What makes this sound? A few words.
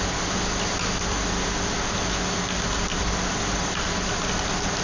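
computer keyboard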